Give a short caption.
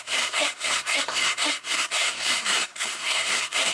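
Bow saws cutting through hardwood firewood logs in quick, steady back-and-forth strokes.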